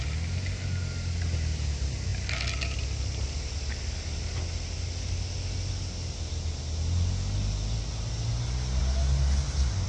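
Honda Monkey mini motorcycle's single-cylinder four-stroke engine running as it is ridden, a low engine note that rises and falls a little with the throttle.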